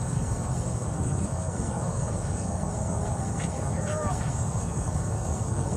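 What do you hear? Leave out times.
Insects droning steadily at a high pitch.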